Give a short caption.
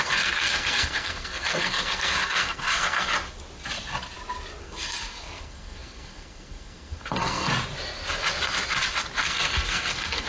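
Pastry brush spreading melted garlic butter over a flatbread on a plate, a soft rubbing that comes in two stretches with a quieter spell between them while the brush goes back to the frying pan.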